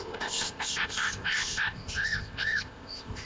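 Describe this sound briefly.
Japanese macaques calling.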